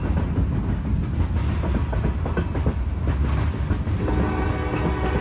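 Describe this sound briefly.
Norfolk Southern coal train's coal cars rolling past close by: a steady low rumble with the clack of wheels over the rail joints.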